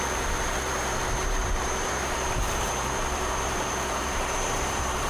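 Boat engine running steadily under way, a low drone over the rush of water and wind.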